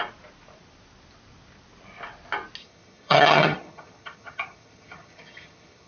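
Scattered light clicks and knocks, with one loud, short clatter lasting about half a second a little past the middle.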